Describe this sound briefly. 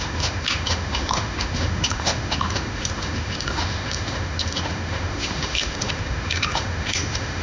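A person chewing raw fish sashimi close to the microphone: irregular wet mouth clicks and smacks, a few sharper than the rest.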